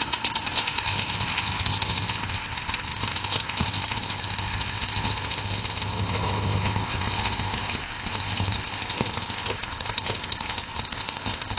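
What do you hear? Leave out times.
A few short knocks and scrapes.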